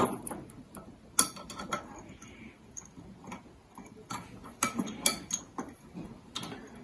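Wood screws being put in by hand, loosely, at the corner brackets of a wooden chair frame: faint, irregular clicks and small scrapes of metal on wood.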